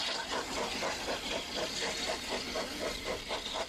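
Steam tank locomotive HM Dockyards No 19 chuffing as it hauls a freight train, its exhaust beats rapid and even at about four to five a second over a low rumble.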